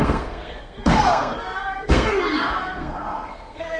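A referee's hand slapping the wrestling-ring mat for a pinfall count: a softer thud, then two loud slaps about a second apart, with voices calling out after each slap.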